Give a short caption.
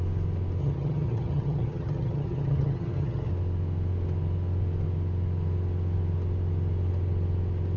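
A vehicle's engine running steadily while driving slowly, heard from inside the cab as an even, low drone that does not change.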